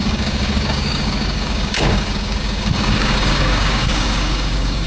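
Truck engine idling steadily, with a single sharp bang about two seconds in and two lighter knocks after it.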